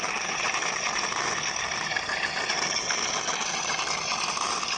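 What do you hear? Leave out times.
Tamiya Wild Willy 2 radio-controlled car driving: its electric motor and gears run steadily with rattling.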